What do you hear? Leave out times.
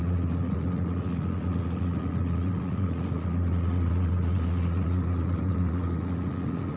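A small propeller airplane's engine and propeller, heard from inside the cabin, powering up for takeoff.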